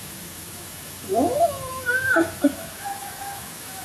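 Cat meowing: a few short calls that rise and fall in pitch, starting about a second in.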